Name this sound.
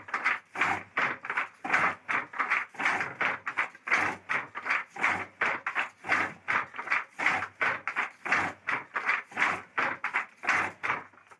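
loom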